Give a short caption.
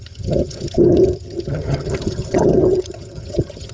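Muffled underwater sound heard through an action camera's housing: water swishing and gurgling as the diver moves, with a few sharp knocks at irregular moments.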